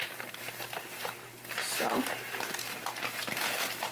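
Crumpled tissue paper crinkling and rustling in irregular short bursts as it is pushed into a fabric Christmas stocking.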